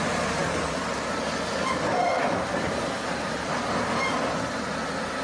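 Heavy multi-axle mobile crane driving slowly past, its diesel engine and many tyres giving a steady rumble, with a short squeal about two seconds in.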